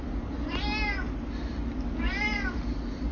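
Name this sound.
cat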